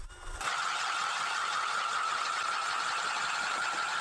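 DeWalt cordless drill spinning a 6-inch K-Drill ice auger and boring a hole through lake ice. It starts suddenly about half a second in and runs as a steady whine over a rough hiss.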